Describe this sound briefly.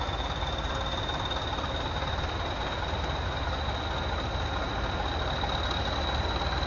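Class 20 diesel locomotive approaching slowly, its engine running with a steady high whistle over a low rumble.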